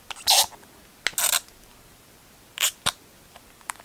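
Clear plastic phone case being fitted onto an iPhone 13 Pro Max: a few brief scrapes and sharp plastic clicks as the phone is pressed into the case.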